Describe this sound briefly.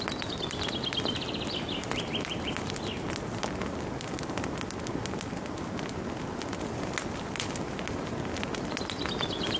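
A fire crackling, with sharp irregular pops over a steady hiss.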